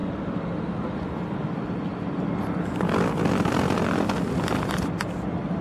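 Steady engine hum of aircraft running on an airport ramp. About two and a half seconds in, a louder rushing swell with a few sharp clicks rises and fades over about two seconds.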